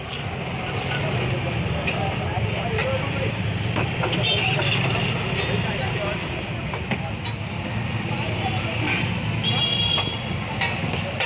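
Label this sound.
vehicle horn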